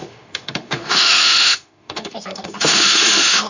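Cordless drill with a Phillips bit running in two short bursts about a second apart, backing out screws, with light handling clicks between them.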